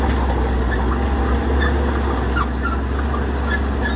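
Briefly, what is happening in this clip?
Heavy diesel earthmoving machinery running, a steady deep engine rumble with scattered short high squeaks.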